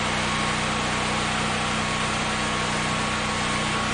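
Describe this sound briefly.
Honda EB6500X generator's single-cylinder GX390 engine running steadily with no load, at full speed with the auto throttle off, shortly after a choked cold start.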